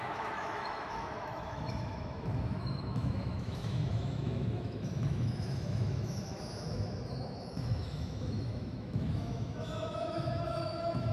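A basketball being dribbled on a wooden court floor, bouncing again and again.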